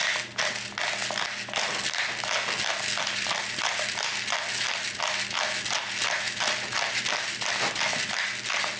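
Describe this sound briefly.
Hand-twisted pepper mill grinding black pepper, a run of short gritty crunching clicks.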